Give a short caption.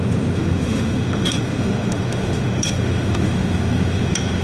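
Metal spoon clinking against a ceramic bowl while stirring a chopped vegetable salad.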